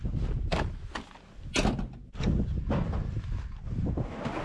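Several sharp knocks and thuds as gear and snowshoes are handled against a pickup truck's body, followed by a rustling scrape near the end.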